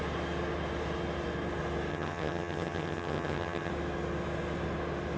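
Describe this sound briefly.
Heavy equipment diesel engine running steadily at constant speed, a loud even hum with a constant tone.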